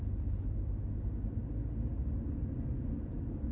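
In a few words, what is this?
car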